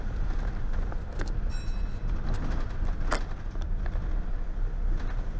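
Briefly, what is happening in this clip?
Double-decker bus heard from its upper deck while driving: a steady low engine rumble that swells and eases with the throttle, over road noise, with frequent sharp rattles and clicks from the bus body.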